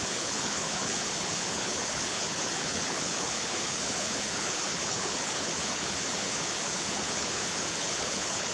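Waterfall rushing steadily into a rocky pool, a loud even roar of falling water that cuts off suddenly near the end.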